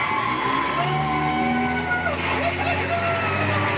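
Television sound heard through the set's speaker in the room: voices from the studio, over a low steady hum that sets in about half a second in.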